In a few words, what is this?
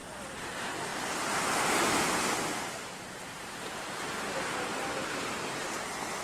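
ocean waves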